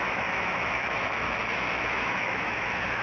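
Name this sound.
ambient noise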